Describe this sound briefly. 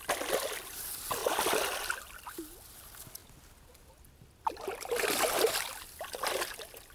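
Hooked silver carp thrashing and splashing at the water's surface in the shallows, in four separate bursts as it is drawn to the bank.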